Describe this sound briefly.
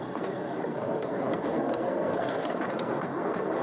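7¼-inch gauge miniature steam train running on its track, heard from the locomotive.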